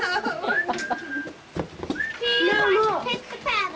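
Infant crying in a series of short wails, the longest and loudest about two and a half seconds in.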